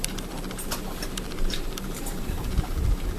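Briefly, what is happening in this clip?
Eating at a table: a metal fork clicking against plates and chewing, with scattered small clicks and a few low thumps.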